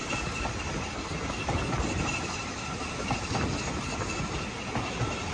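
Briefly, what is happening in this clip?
Heritage steam-hauled train heard from a carriage window: wheels running over the rails with a steady clickety-clack.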